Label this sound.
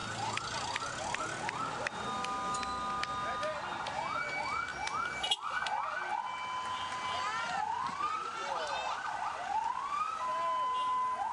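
siren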